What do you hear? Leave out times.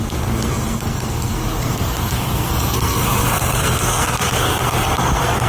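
N gauge model train running along the track, a soft whirr of wheels and motor that grows louder as it approaches. It is loudest as it passes close, with quick clicks over the rail joints.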